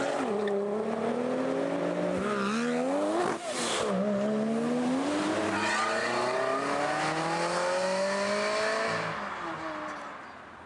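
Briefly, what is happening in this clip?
Sports car engines.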